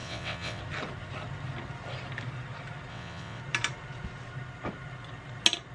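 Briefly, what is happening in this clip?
Wooden chopsticks stirring scrambled egg in a nonstick frying pan as it cooks, with a few light clicks of the chopsticks against the pan.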